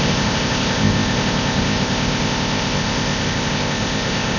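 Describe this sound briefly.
An engine idling with a steady, even hum.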